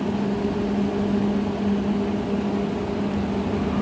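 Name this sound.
electrical hum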